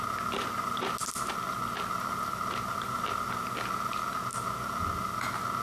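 Scattered small clicks of hard candy-shelled peanut and peanut butter M&M's knocking together as they are shifted about in an open palm, with a brief, crisper rattle about a second in. A faint steady whine sits underneath.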